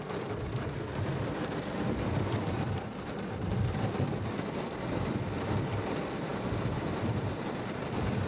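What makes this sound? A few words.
rain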